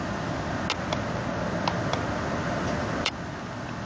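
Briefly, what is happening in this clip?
Sharp clicks from the front-panel controls of a Zastone MP600 VHF mobile transceiver as its frequency is changed.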